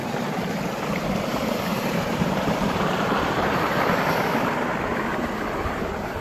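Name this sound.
creek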